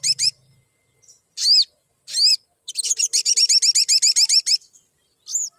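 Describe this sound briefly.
Male olive-backed sunbird singing.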